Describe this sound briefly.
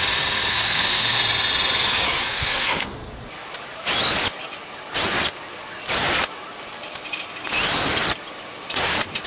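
Bosch 18 V cordless drill/driver with a PH2 bit driving self-drilling screws into steel C-section.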